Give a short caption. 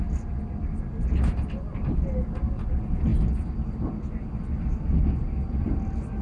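WKD electric commuter train heard from inside the carriage while running: a steady low rumble of wheels on rail with scattered clicks, and a faint motor whine that slowly rises in pitch.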